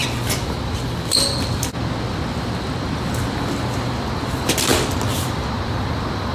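Sharp metallic clinks from a BMX bike being ridden: one loud clink with a brief high ring about one and a half seconds in, and a quick rattle of clicks near five seconds, over a steady low hum.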